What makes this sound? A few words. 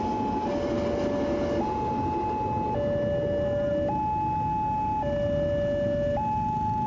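level crossing alarm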